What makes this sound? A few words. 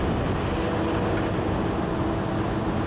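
engine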